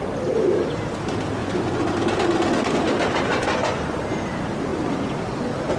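Domestic pigeons cooing: low, wavering coos repeated on and off. A quick run of sharp clicks comes about two seconds in, with a few more near the end.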